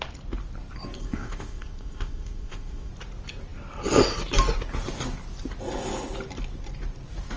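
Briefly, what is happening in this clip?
A person eating noodles in broth with chopsticks: quiet chewing.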